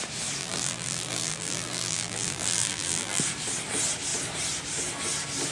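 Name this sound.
chalkboard eraser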